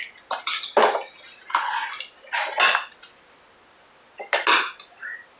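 Metal fork clinking and scraping against a ceramic bowl in several separate short strokes, the sharpest clinks about two and a half and four and a half seconds in.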